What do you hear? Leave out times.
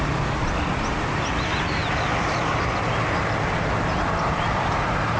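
Jet engines of a taxiing Airbus A319 corporate jet running at low taxi thrust, heard from a distance as a steady rushing hum.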